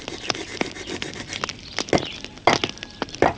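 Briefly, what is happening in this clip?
Small twig fire crackling.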